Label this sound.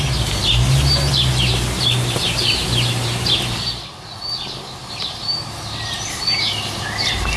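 cow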